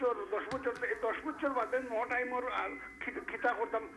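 Speech only: a caller talking without pause over a telephone line, the voice thin and cut off above the middle range.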